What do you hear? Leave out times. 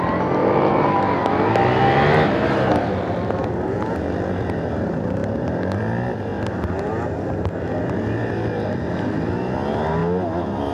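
Aprilia SXV 450 supermoto's V-twin engine revving up and down again and again under hard acceleration and braking through tight turns.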